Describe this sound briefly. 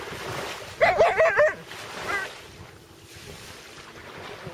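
Alaskan Malamute vocalizing.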